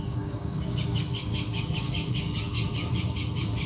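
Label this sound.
animal chirp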